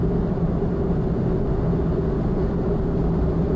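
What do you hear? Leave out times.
Steady running noise of a car at expressway speed heard inside the cabin: an even hum with tyre and road noise.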